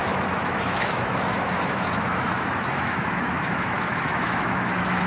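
Steady rustling of tall weeds and grass as a small dog pushes through them, with faint light metallic jingling from its collar.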